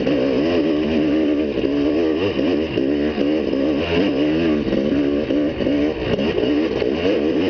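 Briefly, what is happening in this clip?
Off-road motorcycle engine under constant throttle changes, its pitch rising and falling again and again as the bike is ridden along a dirt trail.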